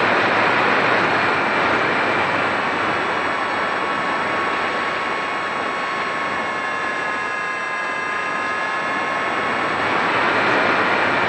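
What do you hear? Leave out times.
Motor and propeller of a radio-controlled model airplane, heard from its onboard camera.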